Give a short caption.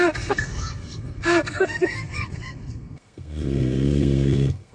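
Dog snoring.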